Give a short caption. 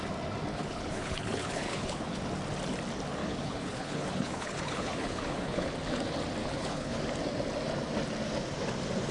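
Outboard-powered boats running at speed through rough inlet chop: a low drone of several engines that shifts in pitch as the boats pass, under the steady rush of wake spray and breaking waves, with wind buffeting the microphone.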